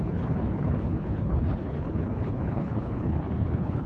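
Tractor diesel engines working hard under heavy load as a Mahindra tractor and a homemade tractor, chained together, pull against each other in a tug-of-war. The sound is a steady, low engine drone.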